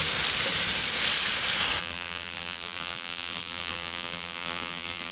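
Pork chops searing in hot oil in a cast-iron Dutch oven: a steady, loud sizzle, with another chop laid into the pot at the start.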